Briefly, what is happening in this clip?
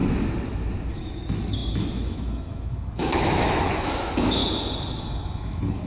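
Squash rally: the ball is struck by racquets and smacks off the court walls, echoing in the enclosed court, with short shoe squeaks on the hardwood floor.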